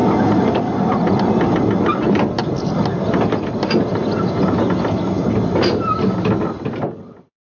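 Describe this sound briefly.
Open narrow-gauge railway wagon rattling and clanking along the track behind its locomotive: a steady run of clicks and knocks over a low engine drone.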